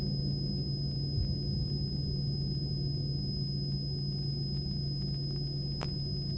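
Steady low soundtrack drone, a sustained rumble with a thin high whine held above it. A single sharp click comes about six seconds in.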